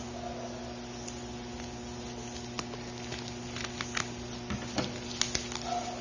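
Plastic bubble wrap crinkling and crackling as it is handled and cut open with scissors. The crackles come more thickly in the second half, with a cluster of sharp ones about five seconds in, over a steady low hum.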